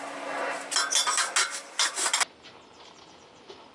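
Square steel tubing set down and shifted on a steel welding table, making a run of light metallic knocks and clinks. These stop about two and a half seconds in, leaving faint room tone.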